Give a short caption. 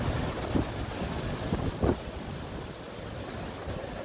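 Derecho winds and driving rain: a steady storm rush that swells and eases in gusts, with wind buffeting the phone's microphone.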